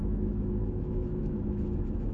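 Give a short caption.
Cabin noise of a moving hatchback: a steady low rumble of engine and tyres on the road, the engine note drifting slightly up and down.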